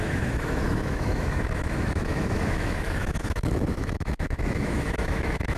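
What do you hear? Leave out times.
Motorcycle engine running at highway speed over a steady road rumble.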